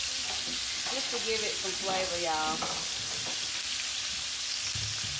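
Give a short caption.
Lamb chops frying in a pan: a steady sizzle.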